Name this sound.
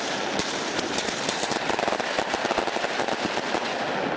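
crackling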